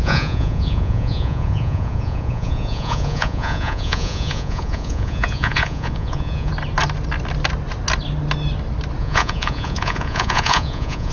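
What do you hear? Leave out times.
Scattered light clicks and taps of screws, washers and a plastic guard plate being handled as the screws are started by hand into clips under a motorcycle, at an uneven pace over a low steady hum.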